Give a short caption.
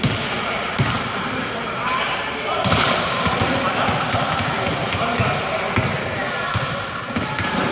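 Volleyballs being hit and bouncing on a sports-hall floor: irregular sharp smacks and thuds, some louder than others, over the chatter of players in a large hall.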